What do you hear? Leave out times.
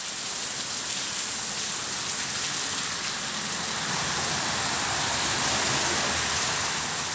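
Heavy rain falling on the street and paving, a steady hiss.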